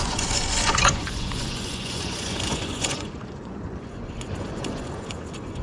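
A cast with a heavy bottom-fishing rod: a whoosh, then line hissing off the spinning reel for about three seconds that stops abruptly as the rig lands. A few light clicks follow.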